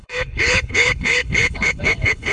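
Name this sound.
duck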